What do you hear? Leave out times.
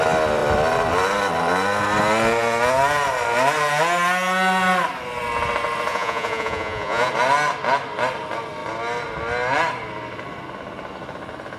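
36cc Rovan two-stroke scooter engine with a tuned pipe and silencer, revving up and down as the GoPed pulls away.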